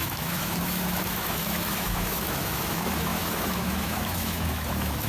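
Shallow floodwater sloshing and splashing as people wade through a flooded street, over a steady low hum.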